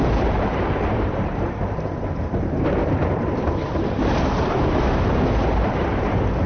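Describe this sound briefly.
Heavy rainstorm: loud, dense rain noise over a steady deep rumble.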